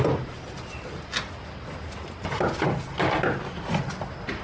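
Alternator being worked loose and lifted out of a BMW M54 engine bay: a string of short metal clunks and knocks, busiest a little over halfway through.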